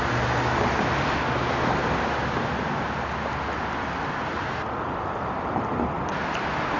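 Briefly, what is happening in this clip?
Steady road traffic noise.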